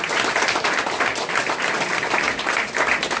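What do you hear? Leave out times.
A room of people applauding, many hands clapping together without a break.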